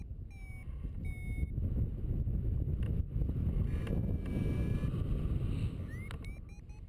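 Wind buffeting the microphone in paragliding flight, with a flight variometer beeping over it in short, evenly spaced pitched beeps. The beeps thin out midway and pick up again, quick and steady, near the end.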